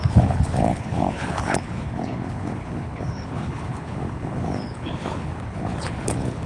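Birds calling now and then in short high chirps, over footsteps and rustling on grass.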